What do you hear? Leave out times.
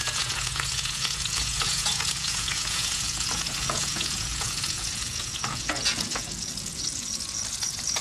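Pork slices frying in hot oil in a stainless steel pan on a portable gas stove. A few sharp clicks come first.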